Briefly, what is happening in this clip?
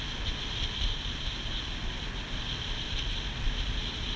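Motorboat running steadily at speed across open water: an even engine drone mixed with the rush of water past the hull and wind buffeting the microphone.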